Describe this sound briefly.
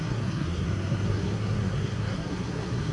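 Car engine running steadily, heard from inside the cabin, over the low rumble of street traffic.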